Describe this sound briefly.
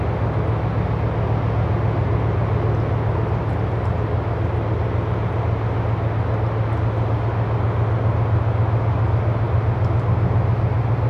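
Steady low drone of a large ro-ro cargo ship's engines carrying across the water.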